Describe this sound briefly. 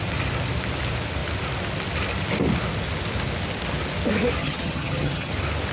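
Light rain falling steadily, with scattered drops tapping irregularly close by.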